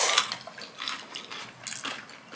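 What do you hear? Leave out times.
Close-miked eating.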